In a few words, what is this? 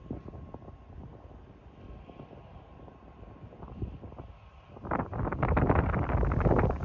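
wind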